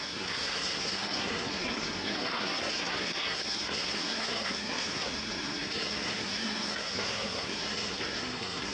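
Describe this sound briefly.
Large demolition excavators' diesel engines running steadily, mixed with the crunching and clattering of concrete and masonry being torn from a building, with scattered sharp cracks.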